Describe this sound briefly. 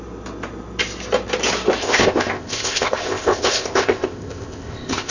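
Hard plastic parts of a vintage 1980s Omega Supreme Transformers toy clicking and clattering as they are handled and turned over, in irregular flurries with a few short pauses.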